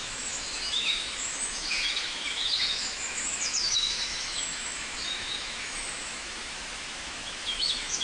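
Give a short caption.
Small birds chirping and twittering, many short high calls overlapping over a faint steady background hiss.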